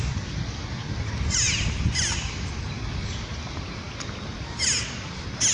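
Crow-family bird giving four short, harsh caws in two pairs, over a steady low background rumble.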